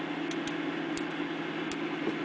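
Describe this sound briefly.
Small two-phase can-stack stepper motor driving its lead-screw linear actuator, with a steady hum, over the steady whir of the stepper driver's cooling fan. A few faint high ticks come through.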